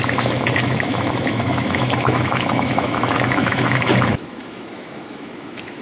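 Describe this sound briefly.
Food cooking, a steady bubbling haze with scattered clinks of pans and utensils.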